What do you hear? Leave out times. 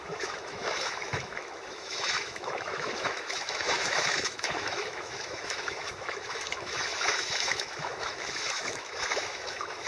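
Choppy sea water sloshing and splashing against a sea kayak's hull, surging irregularly, with wind buffeting the microphone.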